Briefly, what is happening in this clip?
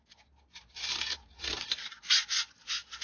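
A pen scratching lines along a steel ruler on a polystyrene foam sheet: short rubbing strokes with pauses between them.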